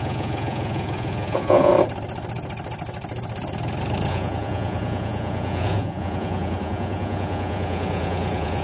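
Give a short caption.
Powertrac Euro Plus tractor's diesel engine running steadily while the tractor sits stuck in deep mud.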